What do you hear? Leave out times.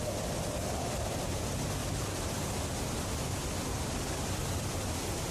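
Steady rushing of fast-flowing water, even in level, with no breaks.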